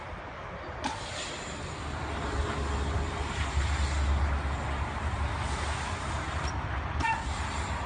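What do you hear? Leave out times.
BMX bike tyres rolling on a concrete skatepark bowl, a steady low rumble broken by a few sharp metallic clicks that ring briefly.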